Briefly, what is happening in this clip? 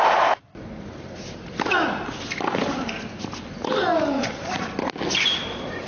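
Tennis rally.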